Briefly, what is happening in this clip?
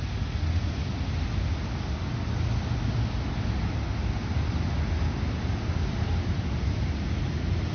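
Wind buffeting the microphone: a steady, unsteady low rumble with an even hiss above it and no distinct events.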